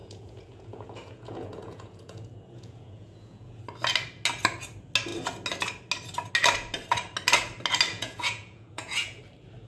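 Steel utensils clinking and knocking against a stainless steel pot as pearl millet flour slurry is poured into water and stirred in. Quiet at first, then from about halfway a quick run of sharp metallic clanks, roughly two a second.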